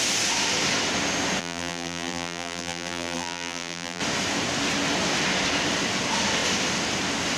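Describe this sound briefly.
Bottle conveyor line running steadily, carrying capped PET water bottles with a continuous mechanical rumble and rattle.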